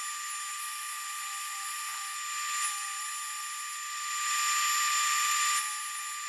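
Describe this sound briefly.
Corded electric drill with a sanding disc power-sanding a black locust bowl spinning on a lathe.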